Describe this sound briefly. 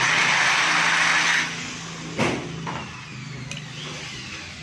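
Hand-operated lock on an aluminium screen door being worked to test it.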